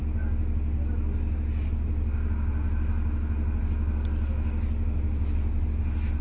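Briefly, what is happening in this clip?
Ship's machinery running with a steady, unchanging low drone and hum.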